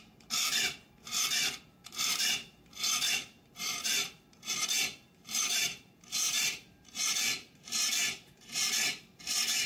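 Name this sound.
saw file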